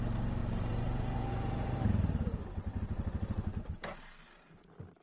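Quad bike engine running steadily, then dropping to a slow, chugging idle about two seconds in and dying away. A single sharp crack comes near the end.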